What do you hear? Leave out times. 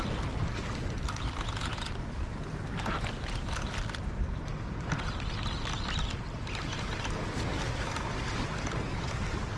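Wind buffeting the microphone over waves washing against jetty rocks.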